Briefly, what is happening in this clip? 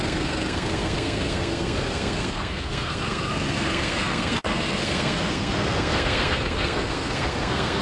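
Racing vehicles' engines running and passing continuously, a dense loud engine noise with faint engine tones drifting up and down in pitch as vehicles come and go.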